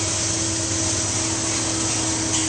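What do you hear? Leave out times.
GE C40-9W diesel-electric locomotive's 16-cylinder engine working hard under load, hauling a dead freight train up a steep grade.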